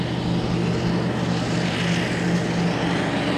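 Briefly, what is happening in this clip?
Hitachi EX8000 mining excavator's diesel engines running with a steady low drone and mechanical clatter.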